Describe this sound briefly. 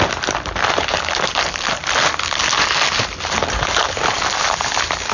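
Crinkling and rustling of a mailer envelope, its paper packing and a clear plastic bag being handled.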